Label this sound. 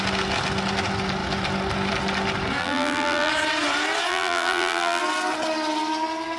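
motorcycle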